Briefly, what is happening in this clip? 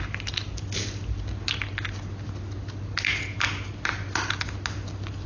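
Small plastic contact lens case being handled and its screw caps twisted open: repeated bursts of plastic clicking and scraping.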